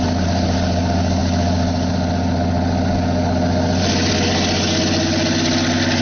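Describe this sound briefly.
Straight-piped 6.7L Cummins inline-six turbo diesel in a Ram 3500 pulling a trailer, its loud exhaust note heard inside the cab. The engine pitch rises and falls as it pulls.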